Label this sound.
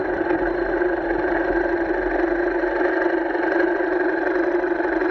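motorcycle engine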